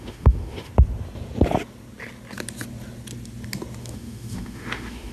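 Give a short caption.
Handling noise.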